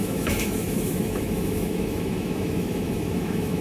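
Steady low hum of supermarket background noise, with one sharp click about half a second in.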